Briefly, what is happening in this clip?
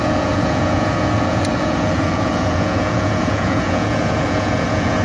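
Putzmeister 42 truck-mounted concrete boom pump running.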